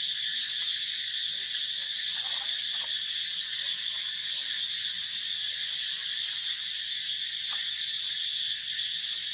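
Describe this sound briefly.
Steady, high-pitched insect drone, as from a chorus of cicadas or similar insects.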